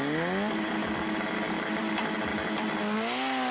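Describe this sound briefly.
Engine-swapped, turbocharged Porsche 911 accelerating hard.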